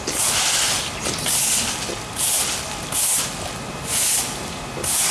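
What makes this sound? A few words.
broom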